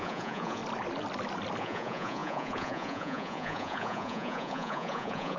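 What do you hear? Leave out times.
Steady running water, an even, unbroken flowing sound.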